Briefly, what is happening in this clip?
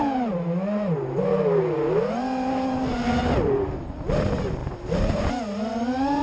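FPV freestyle quadcopter's motors and propellers whining.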